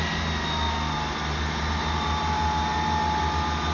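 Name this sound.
diesel train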